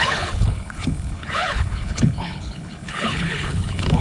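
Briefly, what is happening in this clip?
A person's short, strained vocal noises while reeling against a big hooked fish on a bent rod, over a steady low rumble of wind and water.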